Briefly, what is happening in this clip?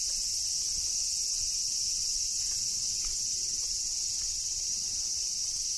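Steady high-pitched chorus of insects, a continuous shrill hum with no breaks.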